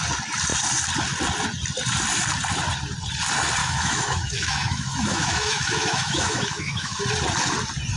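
Water splashing in uneven bursts as people wade through shallow water.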